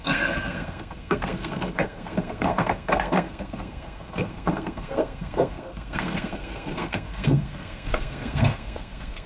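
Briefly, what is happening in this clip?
Hands working a small plastic battery monitor, its mounting plate and cable into a wooden cabinet panel: scattered small clicks, taps and handling rustle.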